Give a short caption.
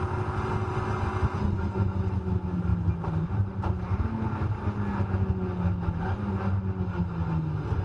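Renault Clio Cup race car's turbocharged four-cylinder engine heard from inside the cockpit, running hard at steady revs.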